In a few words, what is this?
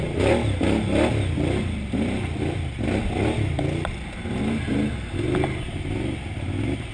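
ATV engine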